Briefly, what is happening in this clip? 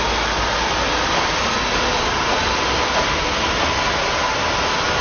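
A loud, steady wash of noise from many video soundtracks playing at once and blending together, with no single sound standing out; a faint steady tone sits in the mix.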